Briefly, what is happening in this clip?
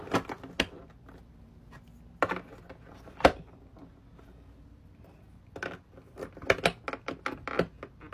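Small hard plastic miniature grocery items clicking and tapping as they are pressed into and set in the slots of a hard plastic Mini Brands collector's case. The clicks come in irregular clusters with short quiet gaps between them.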